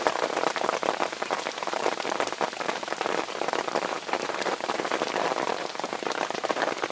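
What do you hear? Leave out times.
Steady rain falling on a surface: a dense, even crackle of drops that holds unchanged throughout.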